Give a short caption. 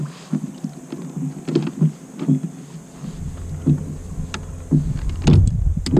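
Scattered knocks, clicks and light rattles of fishing gear being handled in a plastic kayak.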